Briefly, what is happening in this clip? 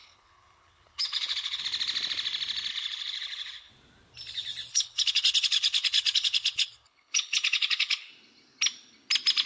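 Hairy woodpecker calling.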